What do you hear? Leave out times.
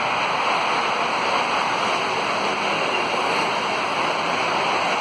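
Steady rushing noise.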